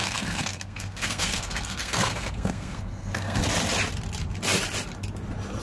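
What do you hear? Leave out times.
Rummaging through dumpster trash: plastic packaging and bags rustling and crinkling in irregular bursts.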